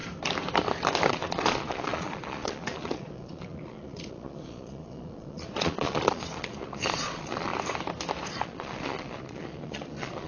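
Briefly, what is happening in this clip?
Crunchy chips being bitten and chewed close to the mouth.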